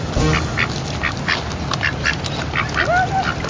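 Ducks quacking: a run of short, rapid calls, with one slightly longer call about two and a half seconds in.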